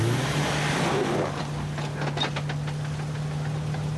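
Off-road Jeep's engine running at low, steady revs, its note stepping up slightly just after the start. A short run of knocks and clicks comes about two seconds in.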